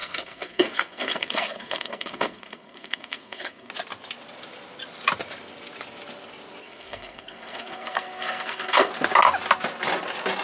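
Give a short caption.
Scattered light clicks, taps and knocks of things being handled and set down, irregular throughout.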